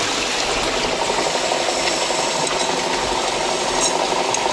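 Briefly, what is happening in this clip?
Panko-coated beef burgers shallow-frying in hot beef dripping: a steady sizzle.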